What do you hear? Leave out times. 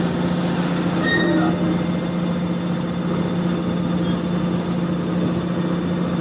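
Heavy lifting machinery, a crane with a hydraulic grab handling a concrete tetrapod, running with a steady mechanical drone and a constant low hum.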